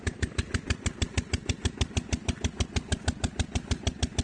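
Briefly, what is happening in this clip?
Slow-running single-cylinder diesel tube-well engine (a "Peter" engine) driving the irrigation pump.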